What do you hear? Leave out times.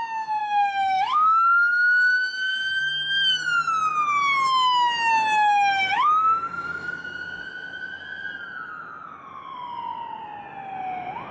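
Ambulance siren on a slow wail, loud and close.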